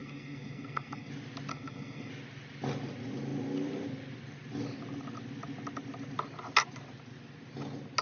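Small clicks and ticks of metal on metal as brass tumblers and other small parts are fitted back into a chest lock with tweezers, with two sharper clicks near the end, over a faint steady low hum.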